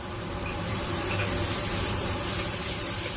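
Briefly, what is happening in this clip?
Egg noodles, chicken and vegetables sizzling in a hot wok as they are stir-fried. A metal spatula scrapes and taps against the wok now and then, over a steady low hum.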